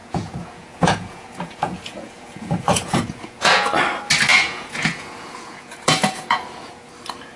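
Sheet-metal cover of a Franklin Electric submersible-pump control box being unscrewed and lifted off: a run of separate metallic clicks and clanks from the screwdriver, screws and cover, loudest about three and a half to four and a half seconds in.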